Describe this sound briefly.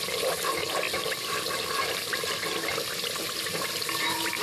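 Coconut curds frying in their own released oil in an aluminium pot, a steady crackling sizzle, while a wooden spoon stirs and scrapes through them.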